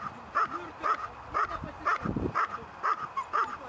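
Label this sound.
dog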